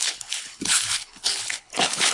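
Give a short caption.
Foil wrappers of Optic UFC trading card packs crinkling and rustling as they are handled, a continuous stream of short crackles.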